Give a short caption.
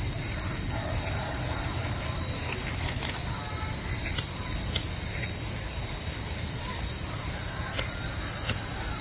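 Insects droning with one steady, high-pitched tone.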